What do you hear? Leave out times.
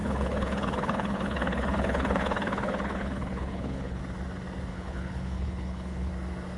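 Airbus AS350 AStar helicopter, its main rotor and turbine running steadily in a hover.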